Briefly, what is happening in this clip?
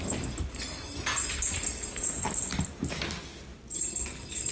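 A cat playing on the floor.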